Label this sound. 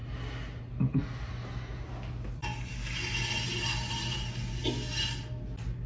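potter's wheel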